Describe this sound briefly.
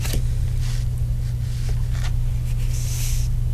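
Baseball cards being flipped through by hand: soft scattered flicks and clicks as card edges snap past each other, with a brief sliding rustle, over a steady low hum.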